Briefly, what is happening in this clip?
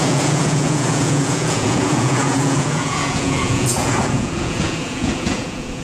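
Electric passenger train passing close by, its wheels rumbling along the rails.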